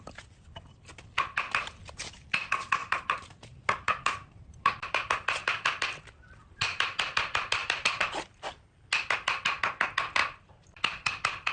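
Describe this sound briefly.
Steel chisel struck in quick runs of sharp taps as it is driven under the bark of a log to strip it off.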